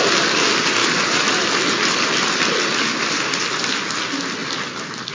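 Audience applauding, the clapping steadily fading away.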